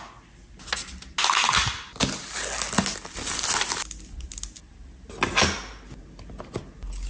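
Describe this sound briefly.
Close-up handling of a plywood pinhole camera kit being assembled: the paper bellows rustles and crinkles, and the thin wooden parts click and tap as they are pressed and fitted together. The sounds are irregular, with short rustles and scattered sharp clicks.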